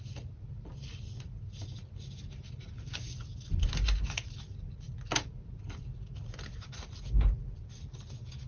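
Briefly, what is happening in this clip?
Folded origami paper units handled and slid into one another by hand, rustling and crinkling, with a handful of soft thumps scattered through.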